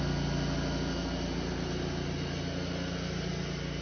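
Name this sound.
tractor engine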